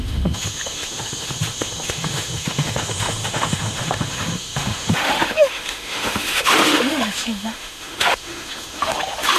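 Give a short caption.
Water being scooped with a gourd ladle from a shallow hole dug in the ground.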